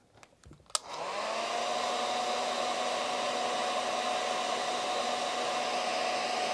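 Electric heat gun shrinking heat-shrink tubing on a speaker-cable conductor: after a few light handling clicks it is switched on with a click about a second in, its fan spins up with a rising whine, then runs steadily with a blowing hiss and a steady whine.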